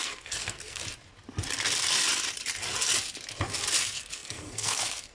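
Clear plastic protective film over a diamond painting canvas crinkling in irregular bursts as a hand smooths and handles it, with a couple of short clicks.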